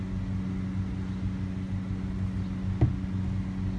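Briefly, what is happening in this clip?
Table saw motor and blade spinning down after switch-off.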